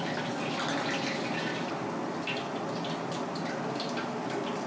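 Broth simmering in an aluminium pan over a gas flame: a steady bubbling with many small irregular pops, and a ladle dipping into the liquid.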